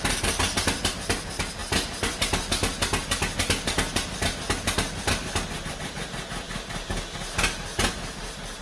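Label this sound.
tractor engine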